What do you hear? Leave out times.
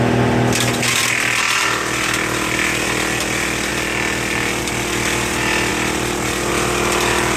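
Woodmaxx MX-8800 PTO wood chipper, driven by a John Deere 2032R's 32 hp diesel, running empty with a steady hum.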